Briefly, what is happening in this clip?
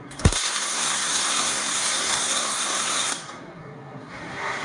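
Electric arc welding a tack on a steel post.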